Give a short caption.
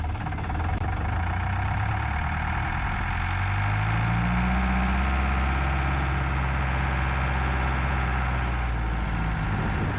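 Vehicle engine running while driving.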